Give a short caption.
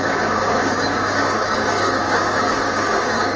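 Bandsaw running steadily, a constant hum with a whine, with light rubbing of foundry sand and wood as a mould is rammed up by hand.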